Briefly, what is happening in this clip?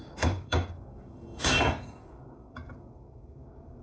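Hammer driving a steel punch against a seized bolt: two light taps.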